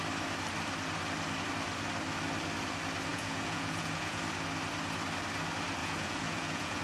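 Steady low hum with a constant hiss: a room's mechanical background noise, with no distinct events.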